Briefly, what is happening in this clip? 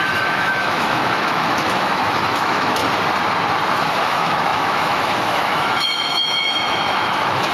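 Children's wave-train ride running on its tubular steel track: a steady rolling noise from the cars' wheels on the rails.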